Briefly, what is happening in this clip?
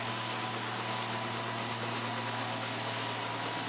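Bell 47J2-A helicopter's six-cylinder Lycoming piston engine idling steadily on the ground with the main rotor turning slowly.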